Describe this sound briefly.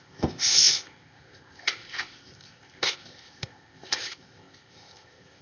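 Plastic spatula scraping minced meat out of a stainless-steel chopper bowl into a glass bowl: soft scrapes and a handful of sharp taps as the spatula knocks against the bowl rims.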